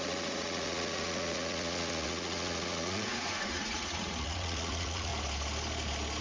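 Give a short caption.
Volvo Penta AQ170 marine engine, a B30 straight-six, idling.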